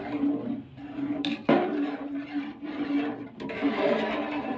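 Metal ladle stirring rice in water in an aluminium pot: the water swishes and sloshes, with two sharp knocks of the ladle against the pot about one and a half seconds in.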